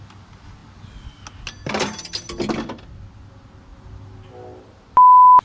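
A Torx wrench falls and clatters down through the engine bay, a rattle of metal knocks and clinks lasting about a second. A couple of seconds later a loud, single-tone censor bleep sounds for about half a second.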